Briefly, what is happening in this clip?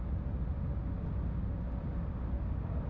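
Tilting electric InterCity train running at speed, heard from the driver's cab: a steady low rumble of wheels and running gear on the track.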